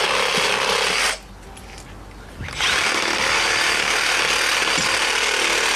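Cordless reciprocating saw cutting through cactus roots in the soil, running steadily, stopping for about a second and a half shortly after the start, then starting up again and cutting on.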